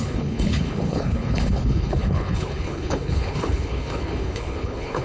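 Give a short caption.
Wind rumbling on the microphone while walking, with scattered footfalls and knocks on the boards of a wooden boardwalk.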